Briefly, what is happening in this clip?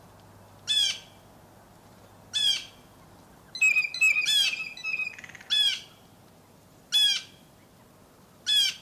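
Blue jays calling.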